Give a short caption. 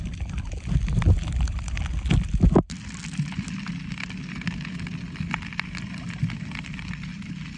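Muffled underwater sound picked up by a submerged camera over a coral reef: a low rumble of moving water with many small clicks and crackles.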